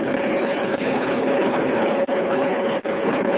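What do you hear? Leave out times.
O gauge model train running on the track: a steady rolling rumble of wheels on rail with a constant hum.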